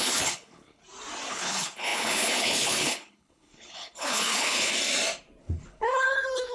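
Domestic cat hissing four times in long breathy hisses, a defensive warning. Near the end it breaks into a drawn-out, slightly falling yowl.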